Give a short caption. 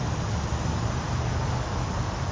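Insects trilling in one steady, high-pitched, unbroken tone over a faint even hiss.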